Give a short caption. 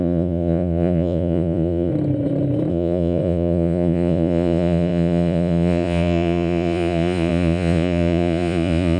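Sport ATV's engine running hard while riding on sand, its pitch rising and falling over and over as the throttle is worked.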